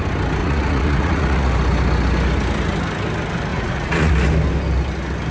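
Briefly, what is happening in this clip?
Massey Ferguson 385 4x4 tractor's diesel engine running steadily.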